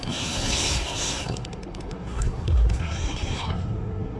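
Runcl Titan 2 4000 spinning reel being cranked in two spurts, a whirring with fine clicks: a longer turn of the handle at the start and a shorter one about three seconds in.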